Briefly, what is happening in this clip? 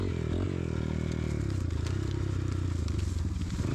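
Honda CRF single-cylinder four-stroke dirt bike engine being ridden.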